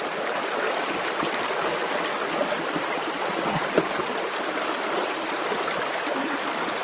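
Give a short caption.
A shallow mountain stream runs steadily over stones.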